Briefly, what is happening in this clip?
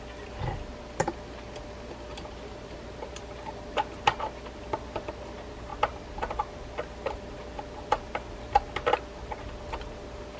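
Small, irregular metal clicks and taps as a screwdriver turns and seats the screws in the side plate of a Penn Senator 114H reel.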